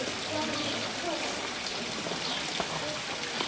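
Tiered stone courtyard fountain splashing steadily into its basin, with people talking in the background.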